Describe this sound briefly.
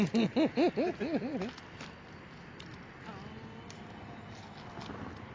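Cordless drill run in a quick series of about seven short trigger bursts.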